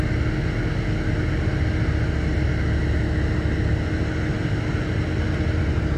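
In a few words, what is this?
engine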